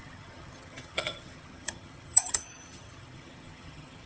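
A steel surgical needle holder being handled while suturing: a soft click about a second in, then a sharp metallic clink with a brief high ring a little past halfway, over a low steady hum.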